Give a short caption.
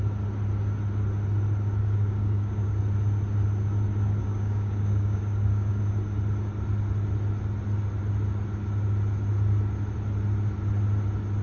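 Airliner engines heard from inside the cabin during landing.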